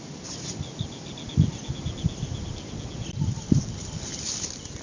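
Footsteps brushing and crunching through dry grass and scrub, in bursts of rustling with soft low thuds. Behind them runs a rapid trill of high chirping notes, about a dozen a second.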